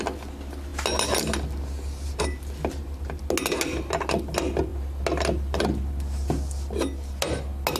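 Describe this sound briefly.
Irregular metallic clicks and clinks in clusters from a hand rivnut setting tool being worked, drawing a rivnut up tight in a hole in sheet metal.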